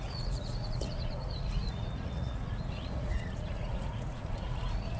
Thabor - St Hélier, Rennes, France - Oiseaux sur la pelouse
On entend des cloches. Des oiseaux picorent sur la pelouse. Les oiseaux s'envolent.